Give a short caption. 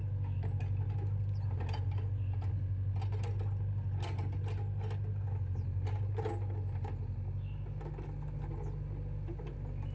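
Volvo EC55B mini excavator's diesel engine running steadily while it works, with frequent knocks and clanks from the bucket and boom as it scoops and drops wet mud.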